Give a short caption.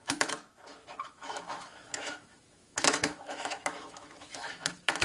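Tech Deck fingerboard being flicked through tricks on a wooden surface: uneven clusters of sharp clacks as the tail pops and the deck and wheels land, with short pauses between tries.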